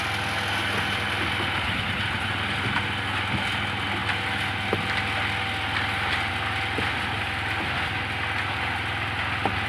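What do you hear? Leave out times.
Engine of a portable drum concrete mixer running steadily.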